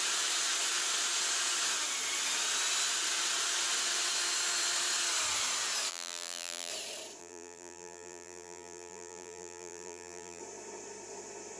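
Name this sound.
electric drill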